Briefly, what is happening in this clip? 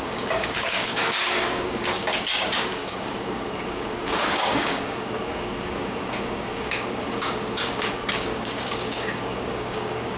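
Scattered light clicks and clatter of small hard objects.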